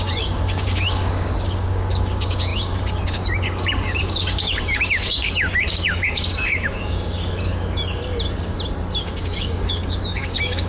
walking around the lock at river Havel and nearby areas, listening to birds
(Sony PCM D50, Primo EM172)